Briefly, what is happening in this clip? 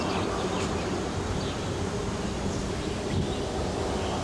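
Pasture ambience.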